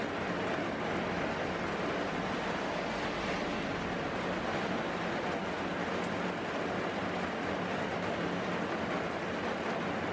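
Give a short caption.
Heavy rain pouring steadily, heard from inside a bus shelter: a dense, even hiss of rain with no let-up.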